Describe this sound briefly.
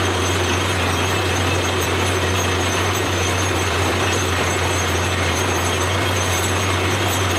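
Truck-mounted borewell drilling rig running steadily under load, its engine and air compressor driving the drill and blowing dust and cuttings out of the hole.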